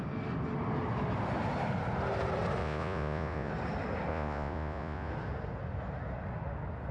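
Airliner passing, a broad rushing engine noise that swells to its loudest about two seconds in and slowly fades, with a faint tone sliding lower in pitch as it goes by.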